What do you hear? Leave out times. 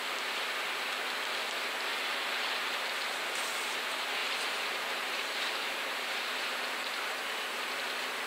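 Steady outdoor background noise: an even hiss with a faint low hum underneath and a few faint ticks.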